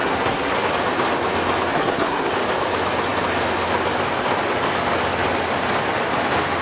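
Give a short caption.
Crop Star NSG 930 combine harvester running while harvesting paddy, its engine and threshing machinery making a loud, steady low drone.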